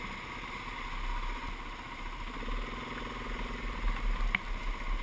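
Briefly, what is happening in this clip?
Dirt bike engine running at low revs while the bike rolls slowly over a rocky, wet creek bed.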